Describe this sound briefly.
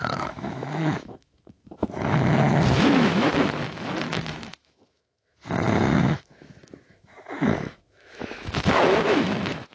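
A child's voice making wordless play noises: a run of breathy, rasping bursts.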